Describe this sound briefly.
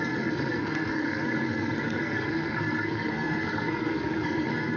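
Gas-fired homemade melting furnace running at full heat with aluminium scrap in its mouth: a loud, steady rushing sound with a constant hum in it.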